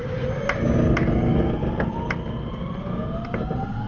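Mitsubishi IGBT VVVF inverter and traction motors of a JR West 521 series electric train accelerating, heard inside the motor car: a whine of several pitches rising steadily, with a second rising whine joining about two and a half seconds in. Rumbling running noise underneath, with a few sharp clicks.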